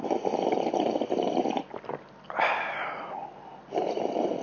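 A man breathing slowly and heavily right into a lavalier microphone: three long breaths, each a second or two long, with short pauses between, as an ASMR breathing test.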